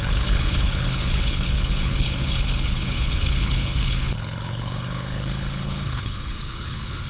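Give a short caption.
Motorcycle engine heard from the rider's seat, pulling away and accelerating up through the gears, its pitch climbing several times with breaks between shifts.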